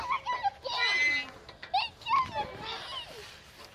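Children's voices: a string of short, high-pitched calls and squeals with no clear words, as kids play.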